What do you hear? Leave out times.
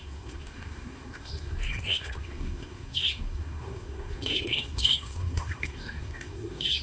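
Budgerigars chirping in short, scattered calls throughout while one is held and bathed, with faint dripping and splashing of water.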